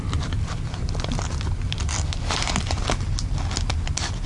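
Plastic wrapping crinkling as it is handled: irregular small crackles that get busier about halfway through.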